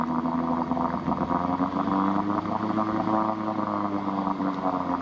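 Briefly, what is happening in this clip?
1970s Chrysler 5 hp two-stroke outboard motor running in a test bucket of water.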